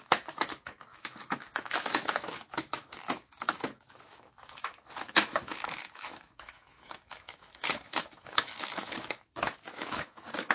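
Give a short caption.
Clear plastic packaging crinkling as small doll accessories are unwrapped by hand: irregular crackles.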